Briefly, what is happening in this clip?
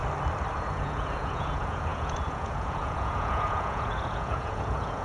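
Steady wind noise on the microphone, with a few faint bird chirps in open country.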